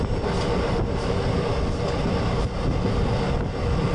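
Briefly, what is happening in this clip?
Express train running at speed: a loud, steady rumble of wheels on rail, with wheel squeal and the clatter of wheels over rail joints.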